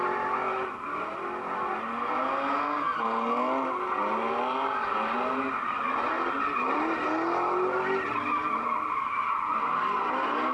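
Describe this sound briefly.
Cars swinging donuts on asphalt: engines rev up and down over and over as the tyres screech and smoke without a break.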